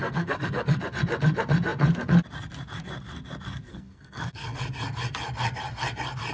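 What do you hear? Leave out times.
A file rasping hickory wood on an axe handle in quick repeated strokes, with a few short pauses.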